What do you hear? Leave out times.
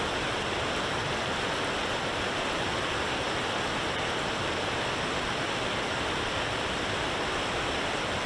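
River water rushing steadily over a rocky bed, a continuous even wash of noise.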